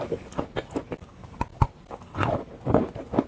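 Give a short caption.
Biting and chewing a block of white chalk, picked up close by a clip-on microphone: many sharp, dry crunches at an irregular pace, with crumbly grinding between bites.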